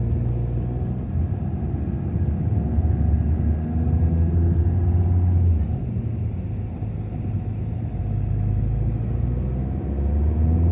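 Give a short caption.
Inside the cabin of a Skoda Octavia 1.9 TDI, a four-cylinder turbodiesel, engine and road noise while driving. The engine note rises and falls a few times as the car pulls away and changes speed.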